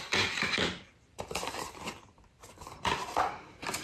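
Cardboard and paper-pulp packaging handled and set down on a wooden desk: a few short taps and scrapes in the first second, faint rustling, then another cluster of taps about three seconds in.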